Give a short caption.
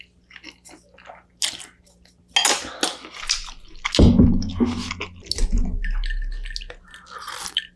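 Close-miked eating sounds of spicy cold noodles with thin-sliced pork: about three loud noodle slurps with chewing between them.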